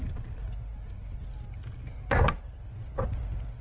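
Mostly faint room hum, broken by one short knock about two and a half seconds in and a softer tap a second later: handling noise from hands and tools on the opened laptop's heatsink.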